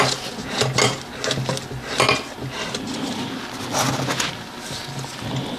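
Small metal parts handled by hand during governor reassembly: a few sharp clicks and taps, the loudest about two seconds in, then a short rustle about three and a half seconds in, over a faint low hum.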